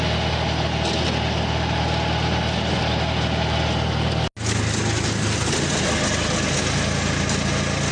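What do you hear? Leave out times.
Steady low engine hum and road noise heard from inside a moving vehicle.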